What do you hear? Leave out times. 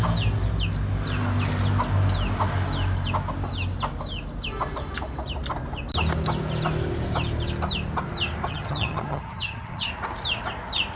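Chickens clucking.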